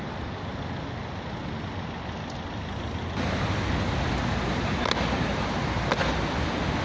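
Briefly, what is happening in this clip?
Steady city traffic hum.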